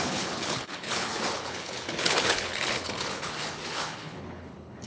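Packaging rustling and crinkling as a shipping package is handled and opened, in a run of noisy scrapes that is loudest about halfway through and tails off near the end.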